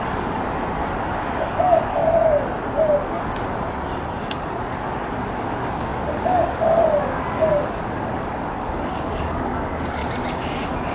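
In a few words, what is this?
dove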